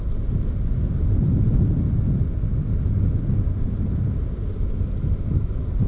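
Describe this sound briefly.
Wind rushing over the microphone with tyre and road noise from a motorcycle rolling along asphalt. Its blown engine is silent: the bike is being pushed along by foot from another scooter.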